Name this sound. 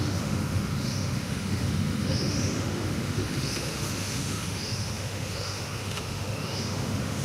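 animal call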